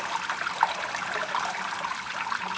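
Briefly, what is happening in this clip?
A narrow stream of falling water splashing steadily onto rock, a constant trickling splash.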